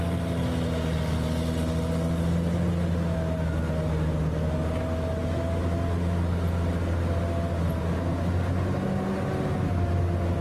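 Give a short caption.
Panzer IV Ausf. H tank driving, its engine running with a steady drone.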